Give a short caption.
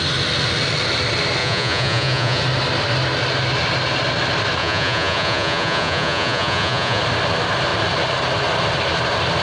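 Twin-turboprop airliner's engines and propellers running as it moves along the runway.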